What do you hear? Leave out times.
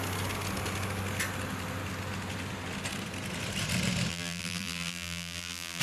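Light-modified pulling tractor's engine running steadily.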